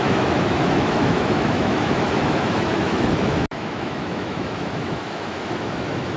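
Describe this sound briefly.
Big surf breaking and washing over the shallows: a steady, loud roar of whitewater.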